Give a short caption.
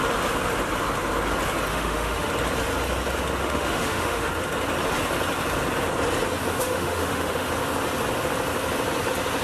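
Heavy diesel engines of asphalt-paving machinery running steadily.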